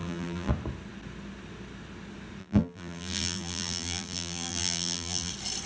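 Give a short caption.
A straw stirring ice cubes in a tall glass of Thai iced tea: a busy crackle of ice clinking against the glass and sloshing liquid.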